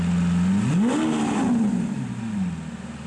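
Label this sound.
car engine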